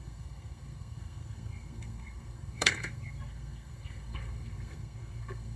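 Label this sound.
smoker lid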